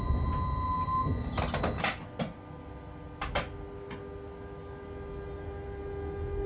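Locomotive running, heard from inside the cab: a low rumble with steady electrical whine tones, then a handful of sharp clicks and clacks about one and a half to three and a half seconds in. After them the running noise drops and slowly builds again.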